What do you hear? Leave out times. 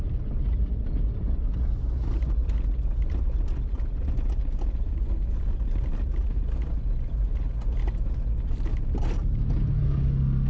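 Car driving slowly, heard from inside the cabin: a steady low engine and tyre rumble with scattered light knocks and rattles.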